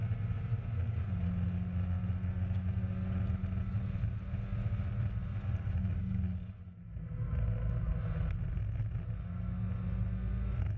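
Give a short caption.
Mazda MX-5 race car's four-cylinder engine running hard on track, heard from on board, its pitch stepping up and down with throttle and gear changes.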